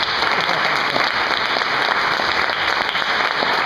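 Audience applauding in a hall: a loud, steady wash of many hands clapping.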